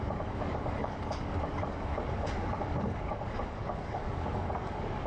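Osaka New Tram 200-series rubber-tyred automated guideway train running between stations, heard inside the car: a steady rumble with frequent small clicks and knocks.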